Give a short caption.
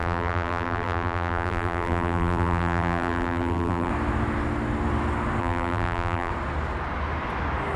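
A motor vehicle driving: a steady engine hum under an even rush of road and wind noise.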